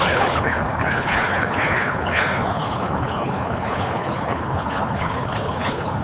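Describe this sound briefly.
Steady trickle of running water.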